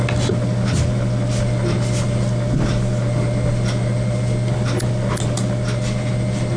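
Computer mouse clicking a few times, short sharp clicks scattered through, the sharpest past the middle and near the end, over a steady low hum.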